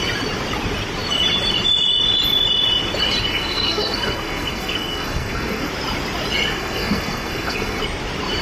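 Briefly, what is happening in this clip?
Steady running noise of factory packing-line machinery, with intermittent high-pitched squeals.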